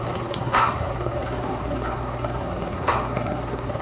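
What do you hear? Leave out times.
Four isolated computer mouse clicks, irregularly spaced, over a faint steady electrical hum.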